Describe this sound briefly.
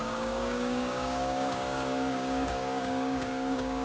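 Toyota Altezza sedan doing a burnout: its engine is held at high revs with the rear tyres spinning and squealing on the tarmac.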